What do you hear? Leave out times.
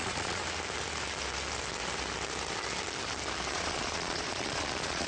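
Steady rain falling on garden plants, an even hiss.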